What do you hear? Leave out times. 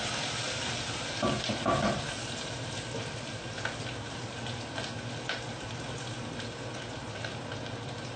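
Sliced onions with whole spices and a bay leaf frying in hot oil in an aluminium pressure cooker pot, a steady sizzle that slowly eases.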